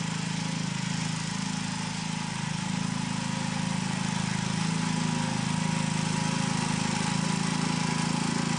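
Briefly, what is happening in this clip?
Sears ST16 garden tractor engine running steadily under load while it plows, with a few sharp knocks.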